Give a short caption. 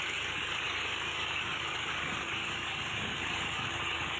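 Kushal 3456 tractor's diesel engine running steadily under load as it pulls a rotavator through a flooded paddy field.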